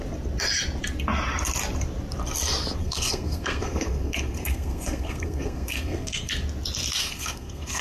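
A person biting and chewing crunchy snack food, with many short, irregular crunches.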